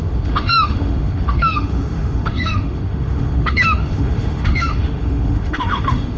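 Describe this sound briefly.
Gulls calling overhead.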